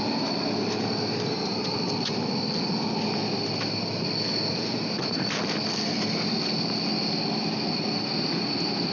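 Crickets singing in a steady, continuous high-pitched chorus, with a couple of brief knocks about two and five seconds in.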